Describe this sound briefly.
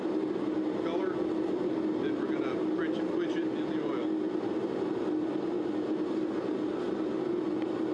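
Propane gas forge running on two burners: a steady rush of burning gas with a constant low drone underneath, heating a Damascus blade for hardening.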